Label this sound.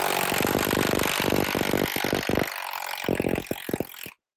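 impact wrench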